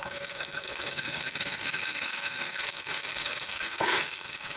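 Slices of calabresa sausage sizzling in a dry frying pan over low heat. The sizzle grows a little louder about a second in.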